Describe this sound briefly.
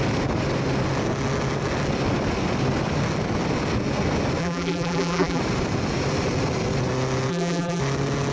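BMW S1000R's inline-four engine running under way.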